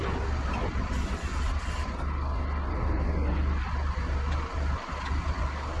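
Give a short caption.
CAT 938G wheel loader's diesel engine running hard, heard from inside the operator's cab.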